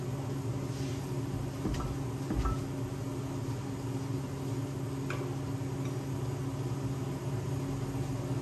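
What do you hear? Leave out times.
Steady low machine hum in a metal shop.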